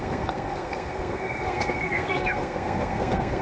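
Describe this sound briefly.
Yamaha PAS City-V electric-assist bicycle being ridden along a paved lane.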